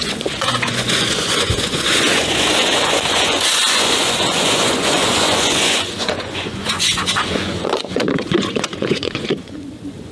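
Plastic bag crinkling and rustling as rice is tipped from it into a mesh strainer set in a metal bowl: a dense crinkling hiss for a few seconds, then scattered sharp rustles and clicks.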